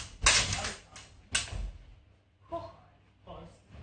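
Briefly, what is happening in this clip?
Training swords clacking and striking in a sparring exchange.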